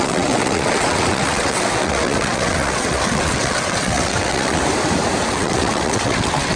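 Steady sea surf washing over a rocky shore, with wind rumbling on the microphone.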